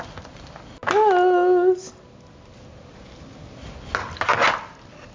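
A metal serving utensil clinks and scrapes against a plastic tub of raw beef chunks, with a louder clatter about four seconds in. About a second in, a person briefly hums one held note.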